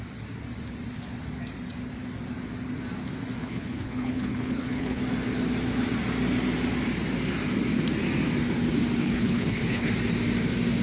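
A motor engine running with a steady low hum over a rumble, growing gradually louder through the first two-thirds and then holding.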